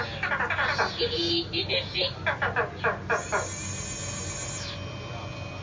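A person laughing in short, rhythmic bursts among voices, then a high steady hiss lasting about a second and a half, and a faint steady hum near the end.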